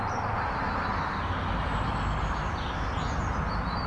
Portland, Dorset, UK - Old Hill footpath
South West England, England, United Kingdom, 28 April 2013